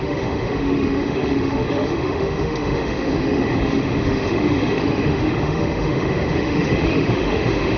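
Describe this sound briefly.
Indian Railways ICF passenger coaches of an express pulling out of a station, rolling past close by with a dense rumble and clatter of wheels on the rails that grows louder.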